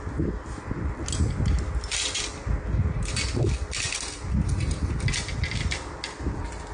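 Fishing rods clicking and clattering against each other as they are put down and picked up, a scatter of short light knocks over low rustling handling noise.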